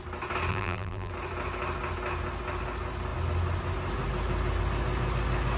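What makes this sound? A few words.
truck engine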